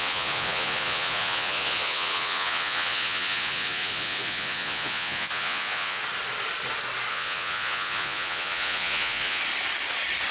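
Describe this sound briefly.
Model train running on the layout track: a steady rattle of wheels on rail that swells as the locomotive and cars pass close by.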